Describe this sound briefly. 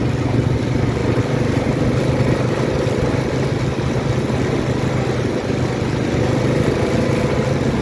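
ATV engine running steadily while riding along a snow-packed trail, under a constant rush of noise.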